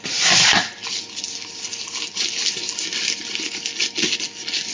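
Hands unwrapping a small plastic box from its soft protective wrapping: a loud rustle with a brief knock a little under a second in, then quieter crinkling and rustling of the wrapping.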